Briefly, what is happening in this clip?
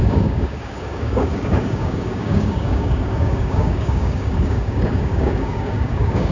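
Electric street tram in motion: its wheels rumble and clatter over the rails, with clicks and knocks from the track.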